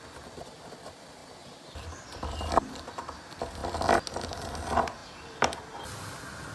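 Fluted pastry wheel rolling through fresh pasta dough on a floured wooden board, cutting ravioli apart: a run of rough scraping strokes with a few sharp clicks, starting about one and a half seconds in and stopping about a second before the end.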